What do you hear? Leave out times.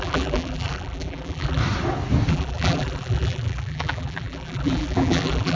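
Irregular wooden knocks and clunks as an organist sets up at the pipe organ's console, over a steady low hum.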